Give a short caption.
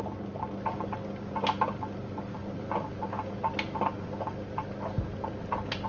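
Potter's wheel spinning with a steady low hum while wet clay is shaped by hand and a rib into a small cup, giving soft wet clicking and squelching.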